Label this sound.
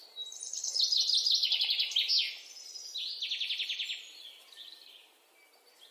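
bird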